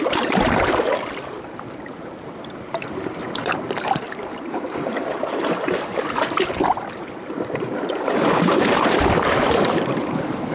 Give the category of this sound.
Soundscapes > Nature